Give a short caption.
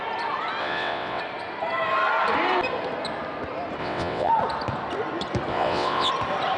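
Live court sound of a basketball game in an arena: a basketball bouncing on the hardwood with sharp knocks, short squeaks, and voices calling out.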